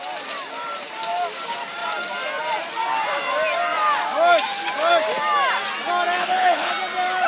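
Several spectators shouting and cheering at once, many voices overlapping. Beneath them is the scrape and clatter of skis and poles on snow as a big pack of skate skiers passes close by, with scattered sharp clicks.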